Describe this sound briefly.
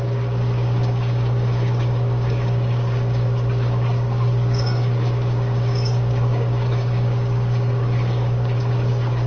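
Saltwater reef aquarium's pumps and circulating water: a steady low hum with water trickling and pouring.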